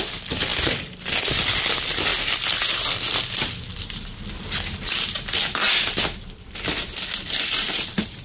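Clear plastic stretch-wrap film on a copier crinkling and crackling as a hand presses and handles it, in uneven spells.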